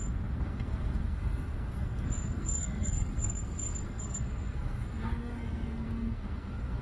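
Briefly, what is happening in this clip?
Car cabin noise while driving slowly: a steady low rumble of the engine and tyres on the road, heard from inside the car.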